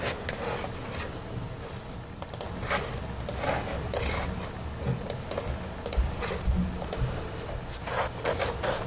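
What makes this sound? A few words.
laptop touchpad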